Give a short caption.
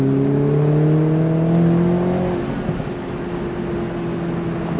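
BMW Z4 sDrive30i's turbocharged four-cylinder engine driving along over steady road noise.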